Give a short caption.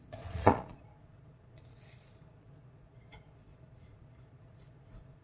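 Kitchen knife cutting on a wooden cutting board.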